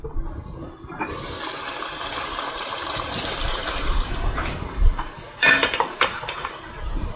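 Lid lifted off an aluminium pot of lamb gravy cooking on a low flame. The uncovered gravy simmers with a steady hiss for a few seconds, then comes a sharp clank about five and a half seconds in, with a few lighter knocks after.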